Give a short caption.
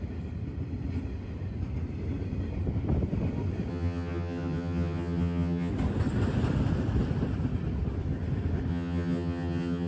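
A train running on the rails: a steady, loud running noise with scattered clicks of wheels over the track.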